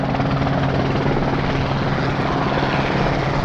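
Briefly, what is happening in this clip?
Westland Sea King helicopter, its main rotor and twin turboshaft engines running as it flies in and comes down to a low hover.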